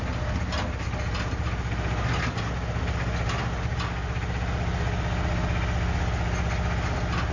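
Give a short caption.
Tractor engine running steadily while the tractor drives along a gravel field track, heard from the driver's seat.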